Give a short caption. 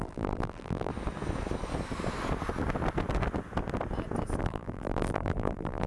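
Wind buffeting the microphone over the road and engine noise of a car driving, a loud steady rumble with constant irregular gusts.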